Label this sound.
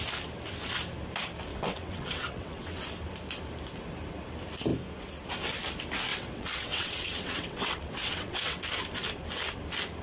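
plastic packaging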